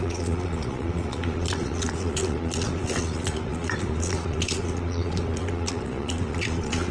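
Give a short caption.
Piglet chewing banana from a person's fingers.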